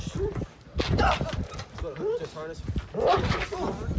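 German Shepherd police dog barking during bite-work agitation: two loud barks about two seconds apart, with voice-like vocal sounds in between.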